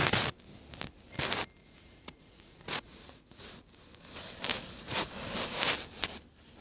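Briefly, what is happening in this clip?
Irregular rubbing and scraping of a fingertip moving on a phone's touchscreen, picked up by the phone's own microphone, in many short strokes and taps.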